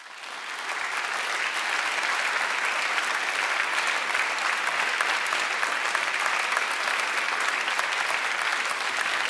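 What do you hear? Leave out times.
Audience applauding.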